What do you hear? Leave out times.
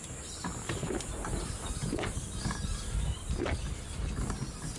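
Ratchet socket wrench tightening the wheel nuts: a few sharp metal clicks at uneven gaps.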